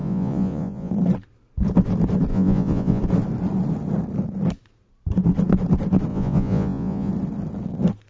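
Long fingernails scratching fast over a microphone's foam sponge cover, right on the mic: a dense, deep scratching noise. It runs in bouts of about three seconds, stopping briefly about 1.5, 4.5 and 7.9 seconds in.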